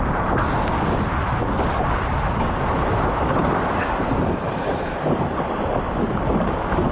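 Strong wind buffeting the microphone, with water rushing and spraying past the hulls of a Formula 18 catamaran sailing fast through chop; a steady, heavy noise throughout.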